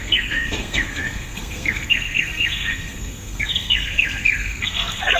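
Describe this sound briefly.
Rural morning ambience: birds chirping in short falling notes, and a rooster crowing several times in arching calls, over a steady low rumble.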